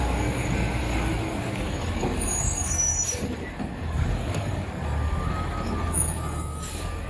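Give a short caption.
Front-loading garbage truck with a Curotto-Can arm, its diesel engine running steadily while the hydraulics work.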